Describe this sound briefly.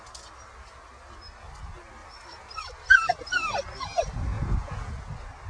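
Dog, an Old Danish Pointer, whining.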